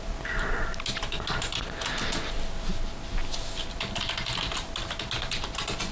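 Typing on a computer keyboard: quick runs of key clicks.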